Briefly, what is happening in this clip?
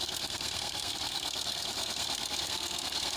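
Belarus MTZ-50 tractor's four-cylinder diesel engine running steadily under load while the front blade pushes soil.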